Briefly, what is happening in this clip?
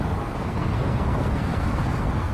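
Surf breaking on a rocky shore with strong wind buffeting the microphone.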